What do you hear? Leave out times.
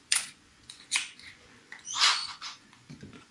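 Handling noises of wooden boards and tools on a wooden tabletop: a series of separate knocks and clicks.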